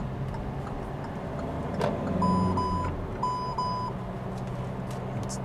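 Kia Stonic's lane departure warning chiming: two pairs of short, high beeps about a second apart, the sign that the car has briefly drifted over the lane line. Steady engine and road noise run underneath in the car's cabin.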